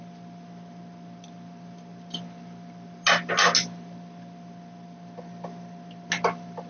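Short sharp clicks and taps of hard plastic and a small screwdriver as a screw terminal block is fitted into a cordless screwdriver's plastic battery housing: a quick cluster of clicks about three and a half seconds in, then scattered clicks near the end, over a faint steady hum.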